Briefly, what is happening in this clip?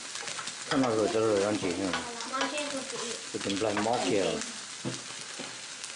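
Meat and shrimp sizzling on a tabletop barbecue grill plate, a steady frying hiss with small crackles, under people talking in the background.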